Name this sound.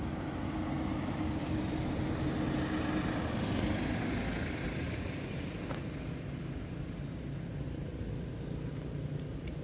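road traffic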